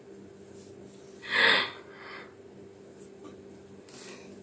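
A person blowing their nose into a tissue: one short, noisy blow about one and a half seconds in, with a second, shorter breathy sound near the end.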